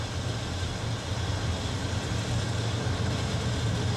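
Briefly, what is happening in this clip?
A passenger train's carriage running on the rails, heard through an open window: a steady rumble of wheels and track that grows louder as the train picks up speed.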